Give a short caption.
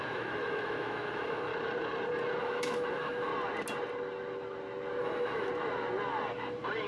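Galaxy CB radio receiving a busy channel: steady static hiss with garbled, unintelligible voices, steady whistling tones and warbling squeals from overlapping transmissions, and a few sharp clicks.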